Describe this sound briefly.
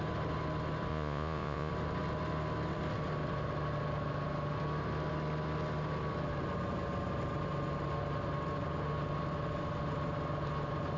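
1978 John Deere Liquifire snowmobile's two-stroke engine running steadily under way at cruising speed.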